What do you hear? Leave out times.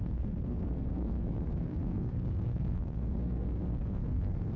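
FPV racing quadcopter's motors and propellers, heard loud and distorted through an onboard microphone, with the pitch rising and falling as the throttle changes in flight.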